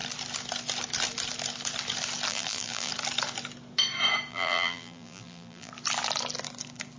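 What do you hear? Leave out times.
Wire whisk beating eggs in a glass mixing bowl.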